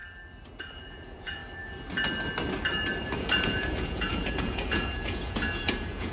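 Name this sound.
locomotive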